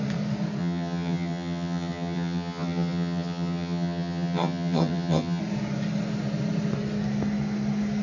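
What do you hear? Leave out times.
Jacuzzi Lyndsay toilet tank refilling after a flush.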